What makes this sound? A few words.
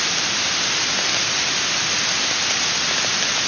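noise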